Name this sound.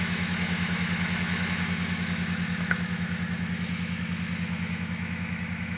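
car engine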